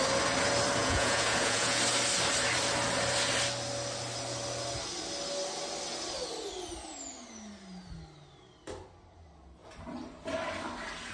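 Airforce wall-mounted electric hand dryer blowing: it starts suddenly and loud, its motor whine rising and then holding steady, then cuts out about five seconds in and winds down with a falling whine. A toilet flushes near the end.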